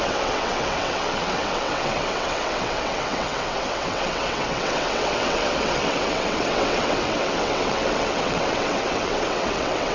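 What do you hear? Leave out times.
Ocean surf breaking and rushing over a rocky cobble shore: a steady roar of whitewater that swells a little now and then.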